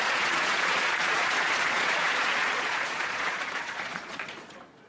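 Theatre audience applauding, the clapping fading away over the last couple of seconds.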